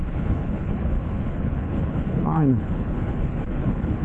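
Steady wind rush on a motorcycle helmet intercom microphone while riding, heard through the intercom's narrow, muffled audio. One short spoken word about two and a half seconds in.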